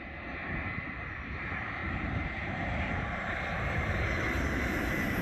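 An easyJet Airbus A320-family airliner's jet engines on low final approach, growing steadily louder as the plane comes in overhead, with a steady high fan whine.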